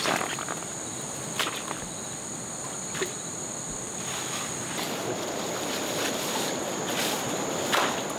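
Steady high insect drone with rustling of tall grass and reeds being pushed through, broken by a few sharp crackles. From about halfway a rough, splashy wash comes up as a mesh fish trap is lowered into shallow flood water.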